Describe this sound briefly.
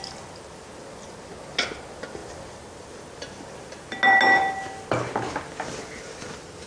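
Spatula knocking and scraping against a stainless steel Thermomix mixing bowl: scattered metallic clinks.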